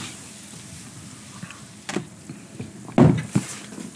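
People sipping cola from glasses, mostly quiet, with a faint click about two seconds in and a short, sharp sound a little after three seconds, followed by a couple of smaller ones.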